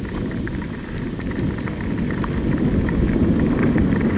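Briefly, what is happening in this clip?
Mountain bike rolling downhill on a loose gravel track, heard from a camera mounted on the bike or rider: a dense low rumble of tyres on stones and wind on the microphone, with scattered small clicks and rattles.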